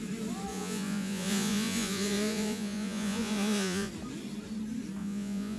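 Motocross bike engines racing, their revs rising and falling constantly, with a brief drop in loudness about four seconds in.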